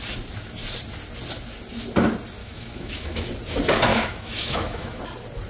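Repeated swishing strokes of a wipe being rubbed over a wooden tabletop, with a sharp knock about two seconds in and a short clatter around four seconds, like a drawer or cupboard shutting.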